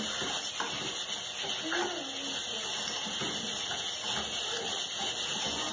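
Rice and chopped garlic sizzling steadily in hot oil in a pot, being sautéed before the water goes in. A spoon stirring in the pot adds a few light knocks.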